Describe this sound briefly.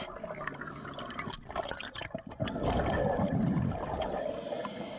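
A scuba diver breathing through an Atomic regulator underwater: about five breaths, each a burst of hiss and bubbling exhaust, over a steady churning rumble of water.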